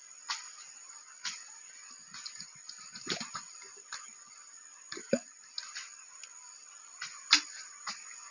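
Light knocks and rustles as bamboo tubes are handled and set down on dry ground, with the sharpest knock about five seconds in, over a steady high-pitched hiss.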